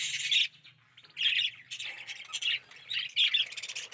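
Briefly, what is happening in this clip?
A flock of budgerigars chattering: a constant stream of overlapping short squawks and chirps.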